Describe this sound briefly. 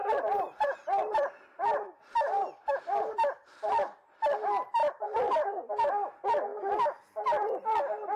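Hounds barking treed at a mountain lion up a pine.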